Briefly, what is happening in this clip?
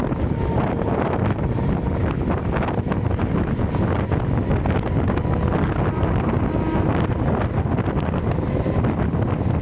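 Steady rush of wind on the microphone from the open door of a moving passenger train, mixed with the train's running noise, with faint clicks scattered through it.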